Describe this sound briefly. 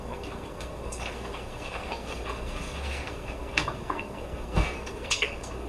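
Chewing and mouth sounds of someone eating a chicken wing: small wet clicks and smacks.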